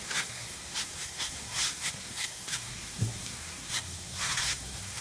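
Round brush scrubbing pigment onto cloth in short, quick strokes, each a soft scratchy swish, with a dull knock just before three seconds in.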